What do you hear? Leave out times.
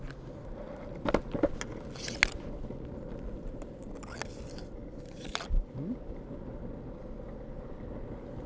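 Longboard wheels rolling over pavement and tarmac.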